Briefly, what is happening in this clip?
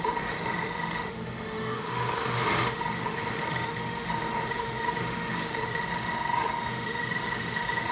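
Axminster AWFS16 16-inch hobby scroll saw running, its blade stroking up and down with a steady, fast, rhythmic hum; not very quiet.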